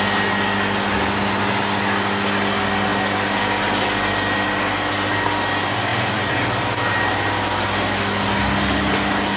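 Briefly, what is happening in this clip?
Steady machine drone in a distillery hall.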